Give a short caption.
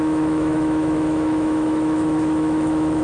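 Jet airliner engine noise heard inside the cabin: the steady drone of a Southwest Boeing 737's turbofans.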